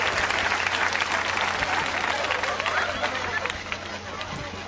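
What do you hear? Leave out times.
Studio audience applauding, with some voices mixed in.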